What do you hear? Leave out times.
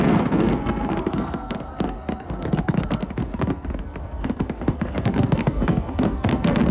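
Fireworks display going off: dense crackling and popping, many bursts overlapping.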